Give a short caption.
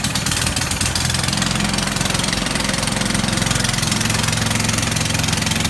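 Small long-tail boat engine driving a propeller shaft. It starts as a slow, distinct putting that quickens.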